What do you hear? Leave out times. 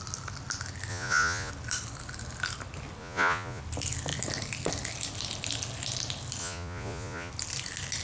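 Crack-Ups popping candy crackling in the mouth: irregular sharp pops over a faint fizzing crackle, coming in thicker clusters now and then.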